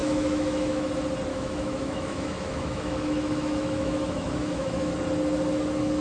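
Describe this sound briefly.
Steady drone of industrial processing machinery, with a held mid-pitched hum and a lower hum that fades in and out over an even rushing noise.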